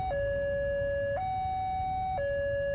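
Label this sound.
level crossing alarm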